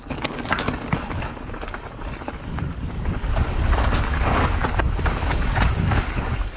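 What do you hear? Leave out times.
Canyon Strive enduro mountain bike descending a rough trail: tyres crackling and skittering over loose stones and the bike rattling, with a fluctuating wind rumble on the action camera's microphone.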